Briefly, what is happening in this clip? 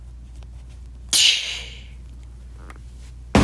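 Toys being handled: scattered light clicks and knocks.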